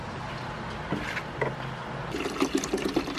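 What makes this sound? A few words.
pouring water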